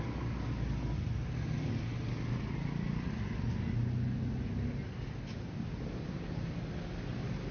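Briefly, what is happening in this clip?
City street traffic: motor vehicles running past on the road with a steady low engine rumble.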